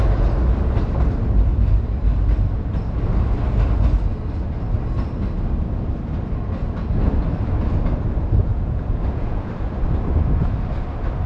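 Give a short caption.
Izuhakone Railway electric train pulling out and passing.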